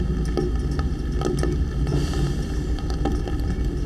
Utena, Lithuania, pipe and rain
small omni microphones inside some pipe (light pole laying on the ground)...it's raining...